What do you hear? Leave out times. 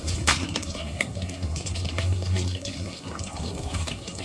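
Thick tomato-cream masala gravy simmering in a steel pot, bubbling with frequent small pops and plops over a low steady hum.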